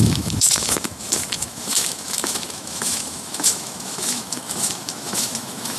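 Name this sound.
footsteps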